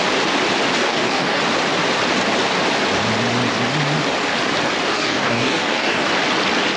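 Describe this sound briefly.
Small mountain stream rushing over rocks and little cascades: a steady, unbroken rush of water.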